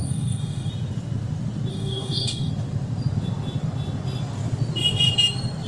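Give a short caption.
Heavy street traffic heard from a moving two-wheeler: a steady rumble of engines and road noise, with short vehicle horn toots.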